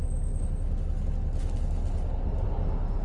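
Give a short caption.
Cabin noise of a Volgabus-6271.G2 articulated city bus under way on compressed natural gas.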